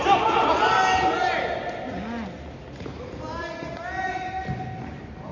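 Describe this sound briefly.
Players' voices calling and shouting across a large indoor sports hall, with scattered knocks and thuds from the ball and play.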